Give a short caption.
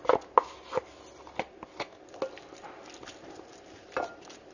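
Wooden spoon scraping ricotta cheese out of a plastic tub into a glass mixing bowl.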